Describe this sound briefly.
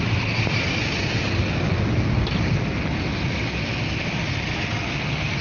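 Steady vehicle engine and road noise heard while riding along a busy road, with a constant hiss and low rumble.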